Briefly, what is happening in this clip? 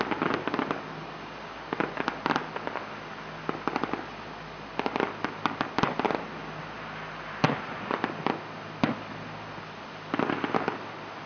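Fireworks display.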